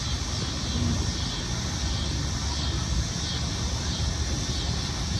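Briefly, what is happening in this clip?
A male dog-day cicada giving its mating call: a high, steady buzzing whine.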